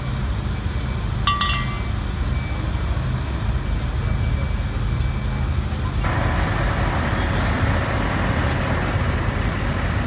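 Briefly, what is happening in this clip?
Heavy vehicle engine running steadily as a low rumble, with a few light clinks and taps here and there.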